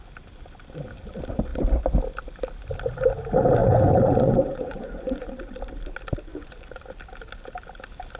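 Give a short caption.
Underwater sound picked up by an action camera in its housing.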